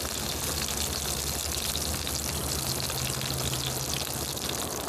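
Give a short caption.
Food sizzling on an electric grill plate beside a hotpot of soup bubbling at the boil.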